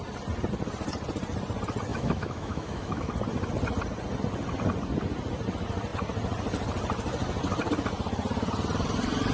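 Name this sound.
motorcycle engine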